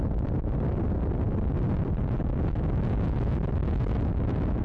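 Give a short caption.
Wind buffeting the microphone: a steady, loud rumbling noise with no break.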